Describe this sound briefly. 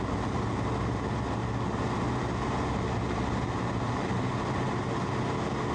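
Ag Cat agricultural biplane's engine running at a steady speed, a loud, even drone with no change in pitch.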